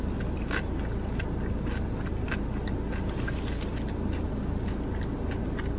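A crunchy bite into a loaded tortilla chip right at the start, then chewing with small crackles of the chip breaking up, over a steady low background rumble.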